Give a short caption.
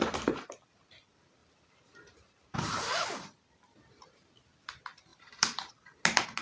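Plastic housing of a keypad feature phone being pried open by hand.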